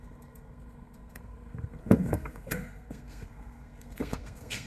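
A few irregular metallic knocks and clinks as an injector fuel rail and hand tools are handled on a workbench, over a steady low hum.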